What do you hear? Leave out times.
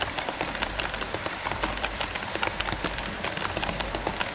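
HO-scale model Twilight Express coaches rolling on KATO Unitrack, the wheels making a steady rolling hiss with rapid, irregular clicking over the rail joints.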